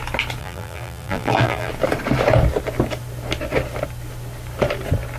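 Handling noises from a small cardboard gift box and the salt lamp in it: a run of knocks, taps and rustles, the loudest knock about two and a half seconds in and two more near the end.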